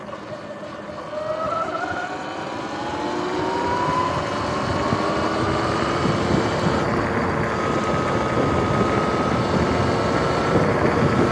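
Sur-Ron X electric dirt bike's motor whining and rising in pitch as the bike accelerates, then holding a steadier whine at speed, with tyre and wind rush on the microphone.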